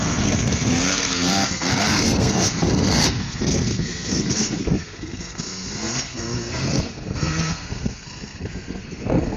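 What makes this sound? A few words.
dirt bike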